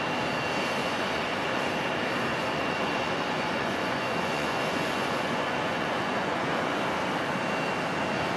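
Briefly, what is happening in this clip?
UPS McDonnell Douglas MD-11 freighter on final approach: its jet engines give a steady rush with a high whine held at an even pitch.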